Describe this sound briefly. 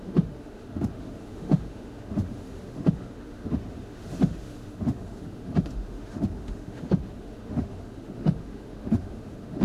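Windshield wipers sweeping across a rain-wet windshield, heard inside the car's cabin.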